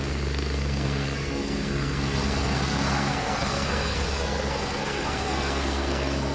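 Agusta A109 military helicopter's rotor and turbine engines running as it lifts off and climbs away: a steady low hum with a rushing noise that grows about two and a half seconds in.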